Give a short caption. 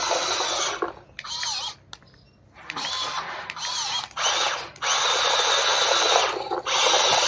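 Electric motor and gearbox of a four-wheel RC stunt car whining under load as it tows a loaded toy dump truck.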